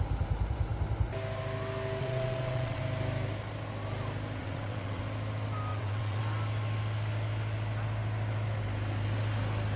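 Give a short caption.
Diesel engine of a long-reach Hitachi Zaxis excavator on a pontoon barge running steadily, a low drone with a higher whine that comes and goes several times as it works.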